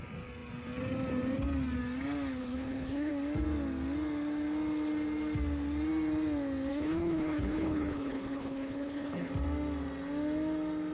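Electric motor and propeller of a ParkZone Visionaire RC plane whining in a hover, the pitch wavering up and down as the throttle is worked to hold it nose-up just above the ground.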